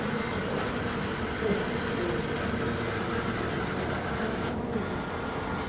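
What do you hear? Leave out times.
Small electric motors and plastic gears of a LEGO Mindstorms RCX robot whirring steadily as it drives.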